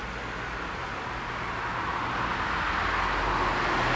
Berlin: Vermessungspunkt Friedelstraße / Maybachufer - Klangvermessung Kreuzkölln ::: 20.08.2010 ::: 01:25